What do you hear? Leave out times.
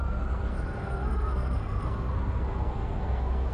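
Emergency-vehicle siren in a slow wail.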